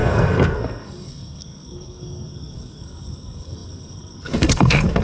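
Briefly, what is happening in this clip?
Handling noise on a plastic kayak.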